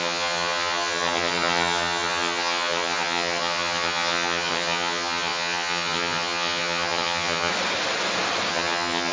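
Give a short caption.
Steady rushing hiss of an electric pedestal fan running.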